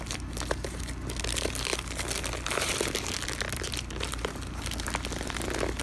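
Thin clear plastic packaging bag crinkling and crackling in irregular bursts as it is handled and pulled open.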